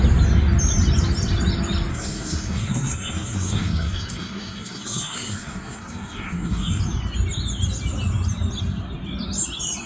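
Several birds chirping and singing over a low, uneven rumble of outdoor background noise.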